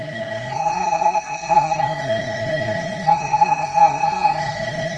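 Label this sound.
level crossing alarm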